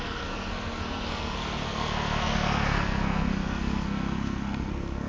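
A motor vehicle passes close by, its engine and tyre noise swelling to a peak about two and a half seconds in and then fading.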